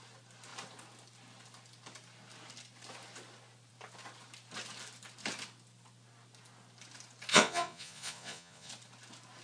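Small handling noises as a toddler fiddles with a light-up toy and a card on carpet: scattered soft clicks and rustles, with one sharper click about three quarters of the way through.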